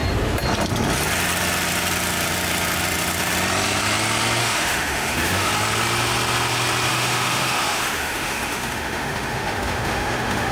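Husqvarna 122HD60 hedge trimmer's small two-stroke engine pull-started on its glue-repaired recoil starter, catching about a second in and running steadily. Its pitch shifts around the middle, and it settles lower and quieter near the end.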